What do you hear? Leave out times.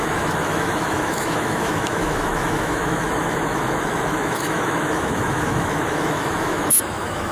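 Steady, loud rushing noise with no clear pitch.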